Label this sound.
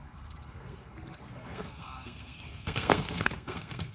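bike crash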